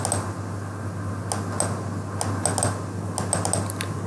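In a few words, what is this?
computer input device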